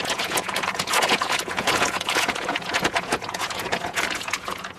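Clear plastic bag crinkling and rustling in quick, irregular crackles as it is handled, with marinated pork steaks inside.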